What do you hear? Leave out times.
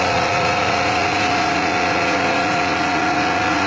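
CNC machining centre's spindle and milling cutter cutting metal by circular interpolation, a steady machining sound with a held whine.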